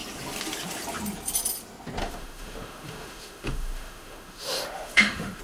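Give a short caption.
Water running from a tap while hands are washed at a sink, with a few light knocks.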